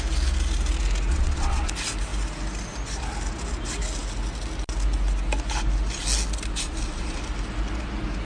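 Small scissors snipping printed paper: a run of faint, short cuts as a figure is cut out by hand around its outline.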